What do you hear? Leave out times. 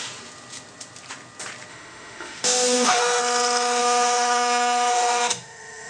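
A few light clicks and taps.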